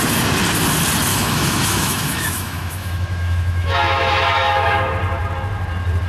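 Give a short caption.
Freight train rolling past with steady wheel-on-rail noise and a low rumble.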